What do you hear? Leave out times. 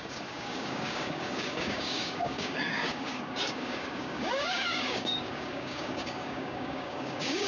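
Steady rushing noise of a Zero Breeze Mark II battery-powered compressor air conditioner running inside a canvas tent.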